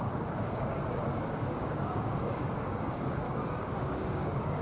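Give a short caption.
Steady city background noise: an even low hum of distant traffic, with no distinct events standing out.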